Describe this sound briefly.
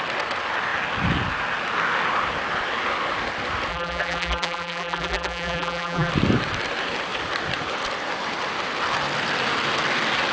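Garden-scale model train running along its outdoor track, heard close up from a camera riding on the train: a steady rolling rumble and rattle of wheels on rail.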